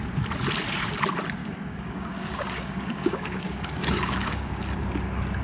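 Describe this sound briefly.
Irregular splashing and sloshing of water as a hooked catfish is fought in toward the bank, with scattered clicks and rustles.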